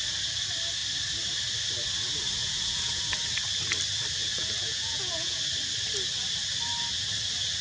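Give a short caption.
Insects droning steadily at a high pitch over a low outdoor hum.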